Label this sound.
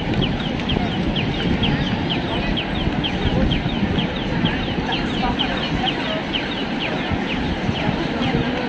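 crossing signal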